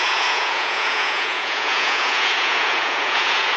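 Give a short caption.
A loud, steady rushing noise with no clear pitch or rhythm, cutting in abruptly and holding even throughout.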